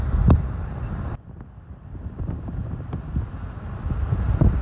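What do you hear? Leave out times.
Wind buffeting the microphone as a low, rumbling roar, with a few brief knocks.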